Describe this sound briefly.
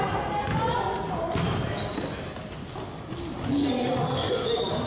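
Basketball game in a large, echoing indoor gym: the ball bouncing on the hardwood court, with players' and onlookers' voices calling out.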